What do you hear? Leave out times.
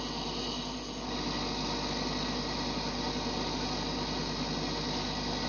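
Bench grinder running, with a steel twist drill bit held against its white grinding wheel. A steady motor hum sits under a continuous rasping grind of the bit's tip being sharpened.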